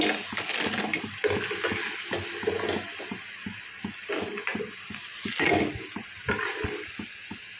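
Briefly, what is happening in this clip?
Battered cauliflower pakoras frying in hot oil in a karahi, the oil sizzling while a metal spoon lifts them out with sharp clinks and scrapes against the pan. The sizzle grows fainter as the pan empties.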